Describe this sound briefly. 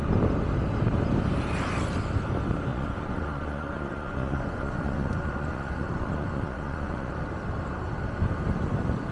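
Wind rumble on the microphone and road noise from a moving vehicle.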